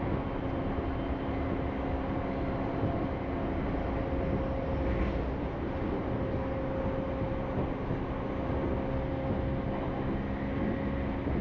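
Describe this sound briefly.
Electric commuter train running, heard from inside the carriage.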